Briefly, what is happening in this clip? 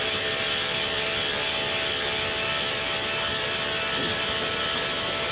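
K'nex electric motor driving the machine's ball lift, running with a steady whir.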